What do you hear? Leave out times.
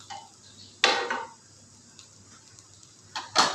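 Slotted metal spatula scraping and knocking against a flat tawa griddle as omelette-coated bread slices are pushed around, in separate strokes.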